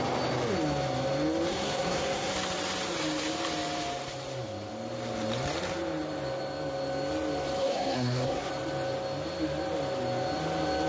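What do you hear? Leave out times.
Bissell upright vacuum cleaner running on carpet, a steady motor whine with a lower pitch that wavers as it is pushed back and forth.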